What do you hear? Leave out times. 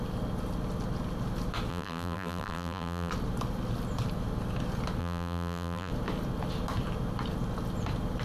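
Metal spoon mixing a wet ground-meat and vegetable filling in a plastic container, with irregular clicks and taps of the spoon against the container over a steady low hum.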